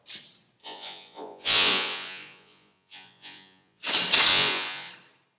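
Cordless drill driving in the fasteners of a sheet-metal safety shield: two short runs of about a second each, a little under two and a half seconds apart, each dying away as the trigger is released. Light clicks and taps on the shield come before and between the runs.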